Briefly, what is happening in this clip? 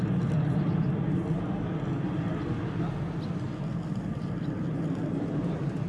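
Formation of six Aero L-39 Albatros jet trainers flying overhead, their jet engines making a loud, steady, rumbling noise.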